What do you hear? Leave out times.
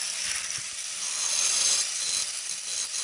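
A small bench belt grinder running with a bed-frame steel knife blank pressed against the belt.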